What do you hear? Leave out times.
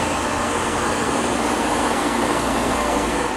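Countertop electric blender running, grinding coconut with water into coconut milk.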